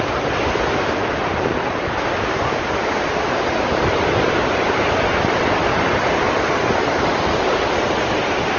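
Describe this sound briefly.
Small sea waves breaking and washing in over the shallows: a steady hiss of surf that rises and eases slightly.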